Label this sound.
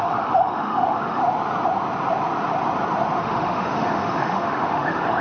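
siren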